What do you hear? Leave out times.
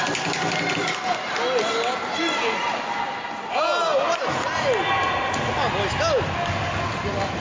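Roller hockey play echoing in an arena: sharp clacks of sticks on the puck and the boards, and short squeaks from skates on the plastic rink floor, with voices in the hall.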